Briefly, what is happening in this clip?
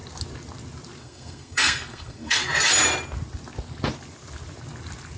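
Doenjang-jjigae (soybean paste stew) boiling hard in a metal pot: a dense bubbling full of small pops.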